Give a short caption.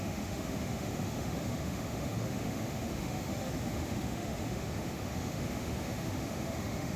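Water pouring over a full village tank's surplus weir (mattadi) and tumbling down the spillway: a loud, steady rush of falling, churning water.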